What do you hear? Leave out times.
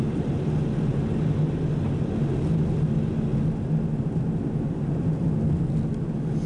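Steady engine and road noise of a vehicle driving along at constant speed, heard from inside the cabin, with a low hum that holds even throughout.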